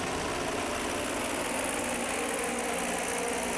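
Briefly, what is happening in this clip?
Goodyear blimp's propeller engines idling, a steady engine drone with an even hum that holds unchanged throughout.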